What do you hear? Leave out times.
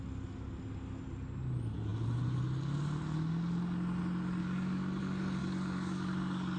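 Kirovets K-700 tractor's tuned turbocharged diesel engine at full power pulling a braking sled.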